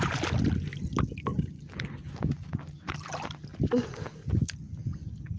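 Shallow water splashing and sloshing in irregular surges as someone wades and sweeps a hand through it, searching for clams by feel.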